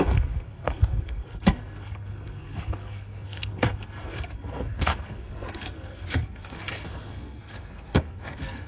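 Shovel digging in a trench: irregular scrapes and knocks of the blade cutting into soil, about one every second or so, over a low steady hum.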